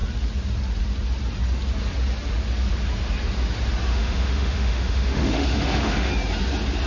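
Flash-flood special effect: a torrent of water released down a street set, heard as a deep steady rumble that swells into a loud splashing rush about four and a half seconds in as the wave breaks close by.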